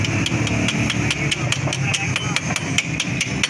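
Rapid light metal-on-metal taps, about five a second: a steel tool striking the fresh weld on a motorcycle kick-start lever, chipping off the welding slag.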